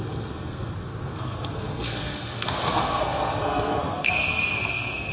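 A sudden hard tap followed by a clear ringing metallic ping that fades over about a second, against faint voices echoing in a large hall.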